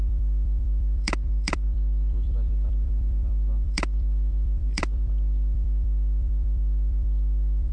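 Five sharp computer mouse clicks over a steady low electrical hum: a quick pair about a second in, two more a second apart near the middle, and one near the end.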